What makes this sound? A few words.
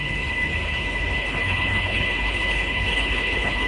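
electrical hum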